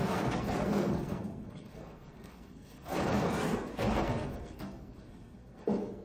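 Sheet-steel roof skin of a 1969 Chevy Nova being pried up and lifted off the car after being cut free: scraping and banging of the thin panel in several bursts of about a second, with a sharp knock near the end.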